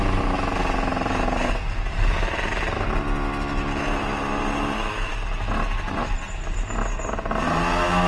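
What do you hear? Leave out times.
Two-stroke moped engine under way, heard from the bike: the revs fall and rise several times.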